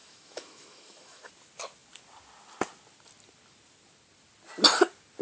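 A boy coughing twice near the end, two short bursts close together, as he is coming down with a cold; a few faint clicks come before.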